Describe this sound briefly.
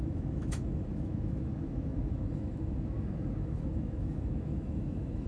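Airliner cabin noise during the descent to land: the engines and rushing air make a loud, steady low rumble with a faint even hum, heard from inside the cabin.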